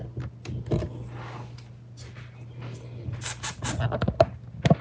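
Light taps and clicks of paper and small objects handled on a desk, a single one about a second in and a quick cluster near the end, over a faint steady low hum.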